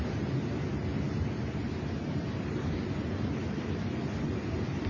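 Loud, steady rushing of a muddy river in flood.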